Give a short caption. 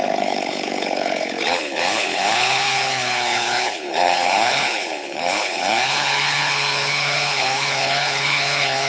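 Two-stroke petrol chainsaw cutting through a dead coconut palm trunk.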